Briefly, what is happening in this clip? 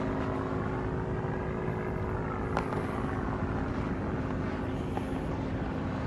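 Outdoor field recording.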